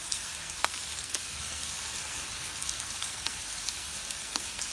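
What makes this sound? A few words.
ambient noise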